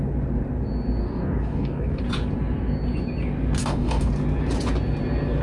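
Several sharp metallic clicks and clinks of gauge manifold hose couplings being handled and fitted to an air-conditioner outdoor unit's service valve, to check the refrigerant charge. They are loudest about three and a half seconds in, over a steady low hum.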